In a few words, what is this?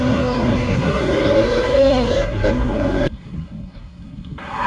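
car engine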